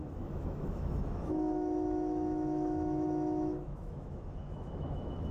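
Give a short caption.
Nathan K3LA three-chime air horn on a SEPTA Silverliner V electric railcar, sounded for a grade crossing.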